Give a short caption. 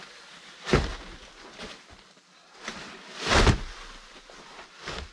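Wooden logs knocking and thudding against each other as they are lifted and laid onto a stacked log wall: a few dull thumps.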